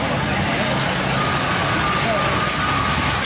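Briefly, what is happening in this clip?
A car driving on a cobblestone street.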